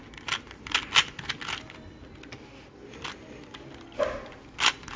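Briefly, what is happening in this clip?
3x3 speedcube's plastic layers being turned fast by hand during a solve: rapid clicking and clacking in bursts.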